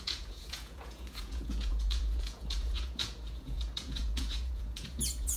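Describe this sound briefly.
Tamaskan dog and puppies' claws clicking and pattering irregularly on a wooden floor as they walk about.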